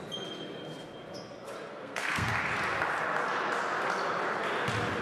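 Basketball bouncing with a few thuds on a gym floor. Crowd noise in the hall swells suddenly about two seconds in and stays up.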